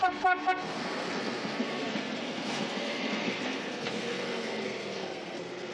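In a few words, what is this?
car horn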